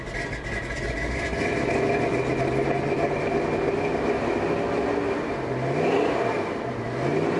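1984 Chevy pickup's carbureted engine running on choke just after a cold start, heard from inside the cab. Its speed dips and picks back up a couple of times in the second half. It is still misfiring on a cylinder and running rich despite fresh spark plugs.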